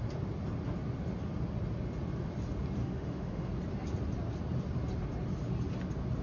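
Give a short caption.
Steady low rumble of airliner cabin noise inside an Airbus A350 in descent: engine and airflow noise at an even level, with a couple of faint clicks.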